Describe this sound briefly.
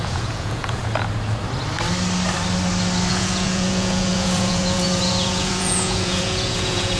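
Outdoor background of a suburban yard.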